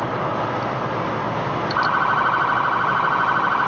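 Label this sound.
siren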